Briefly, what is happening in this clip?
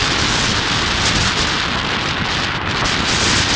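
Wind rushing over the microphone of a moving bike: a steady, even rushing noise, with road and traffic noise mixed in.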